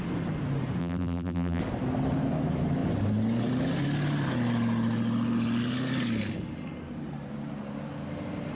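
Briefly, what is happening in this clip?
Loud supercar engines revving and accelerating.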